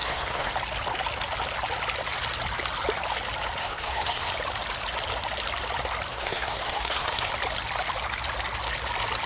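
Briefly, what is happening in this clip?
Shallow creek water trickling and flowing steadily over rocks.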